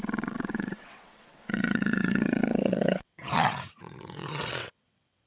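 Leopard growling: two long rasping calls, the second cutting off sharply about three seconds in, followed by two short, harsher calls.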